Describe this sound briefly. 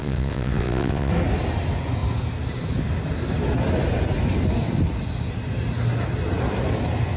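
Coal train's hopper wagons rolling past close by.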